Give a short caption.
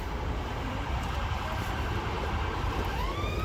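Low rumble of wind throughout.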